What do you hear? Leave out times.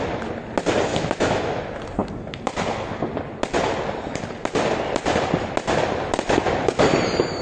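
A continuous barrage of fireworks and firecrackers.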